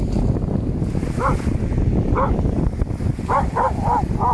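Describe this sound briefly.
A dog barking over and over in short, sharp barks, some in quick runs of three or four, in alarm at a half-submerged rock in the surf. Underneath is the steady rush of waves breaking on a shingle beach.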